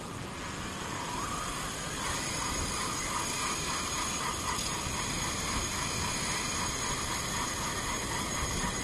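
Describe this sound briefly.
Fishing drone's rotors whining as it flies out with the bait line.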